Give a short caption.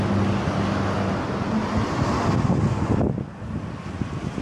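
Light propeller aeroplane flying low overhead.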